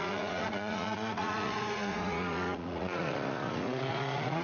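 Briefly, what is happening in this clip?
Several car engines racing hard round a track, their notes rising and falling with revving and overlapping as the cars pass.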